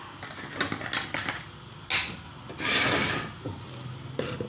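Bowls and a clay mortar handled on a kitchen counter: scattered light clicks and taps, one sharp knock about two seconds in, then a rustling scrape lasting about a second.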